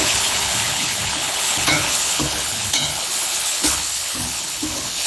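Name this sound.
sizzling milk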